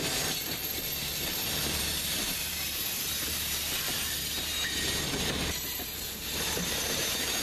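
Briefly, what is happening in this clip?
Loaded freight cars of a CSX train rolling past close by: a steady rumble of steel wheels with irregular sharp clacks as the wheels cross the rail joints and diamond crossing, and a thin high-pitched wheel squeal over it.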